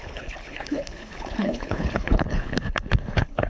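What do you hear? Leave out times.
Water gurgling and sloshing around a GoPro camera held underwater, heard through its waterproof housing, with sharp knocks and clicks at irregular moments.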